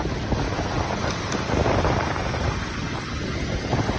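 Wind buffeting the microphone of a camera mounted on a moving motorbike, a loud steady rumble mixed with the bike's engine and road noise.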